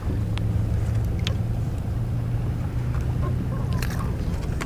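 Steady low hum of a boat motor running, with a few light clicks scattered through it.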